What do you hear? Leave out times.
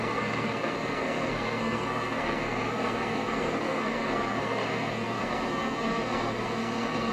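Jet ski engine throttled up to drive a Flyboard.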